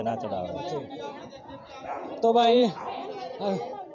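People talking: a man's voice over the chatter of a crowd, loudest about two and a half seconds in.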